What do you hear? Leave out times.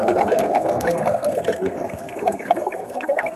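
Scuba regulator breathing heard underwater: long rushes of exhaled bubbles alternating with the hiss of inhaling through the regulator, several breaths in a row.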